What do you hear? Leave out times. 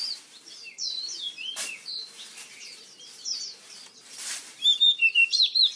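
Small forest birds chirping and twittering: many short, high, quickly bending calls in clusters.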